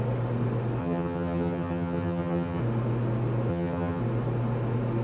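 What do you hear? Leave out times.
Bathroom ceiling exhaust fan running: a steady hum with a low drone and no change in level.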